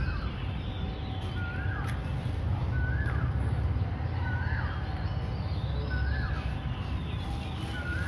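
A bird repeating a short call over and over, about once every second, with fainter bird calls higher up, over a steady low background rumble.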